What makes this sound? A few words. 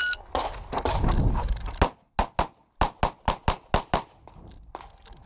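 handgun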